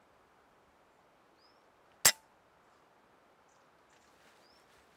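A Zbroia Hortitsia PCP air rifle firing a single shot a little over two seconds in: one sharp crack, with the pellet's strike on the rabbit following too closely to hear apart. Under it a faint steady outdoor hiss and a couple of short bird chirps.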